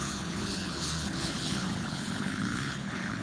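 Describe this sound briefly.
Several motocross dirt bike engines revving as the bikes race past in a pack, a loud, continuous mix of engines.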